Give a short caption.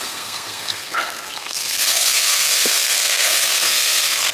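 Yogurt-and-spice curry gravy sizzling and bubbling in a kadai as it is stirred. It comes in several spells of loud hiss that start and stop abruptly, with quieter stretches between them.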